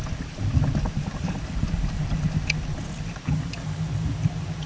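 Low, uneven rumble of water and handling noise on a camera mounted on a sit-on-top kayak, with scattered light clicks and taps.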